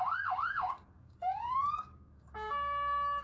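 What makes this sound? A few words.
siren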